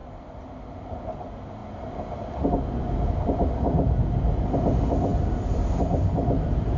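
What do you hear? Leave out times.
A train passing close by, its wheels clacking over rail joints in repeated quick groups.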